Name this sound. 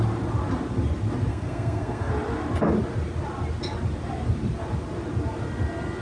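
objects handled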